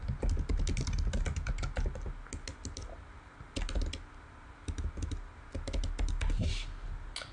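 Typing on a computer keyboard: rapid keystroke clicks in quick runs, with a short lull a little past the middle.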